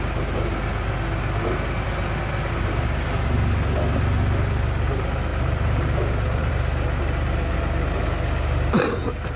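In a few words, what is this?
crane engine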